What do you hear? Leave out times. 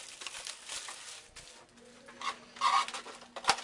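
A sealed box of trading cards being slit open with a box cutter, its plastic wrap and packaging torn and crinkled in irregular stretches, with a few sharp clicks.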